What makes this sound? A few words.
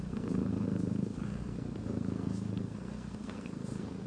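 cat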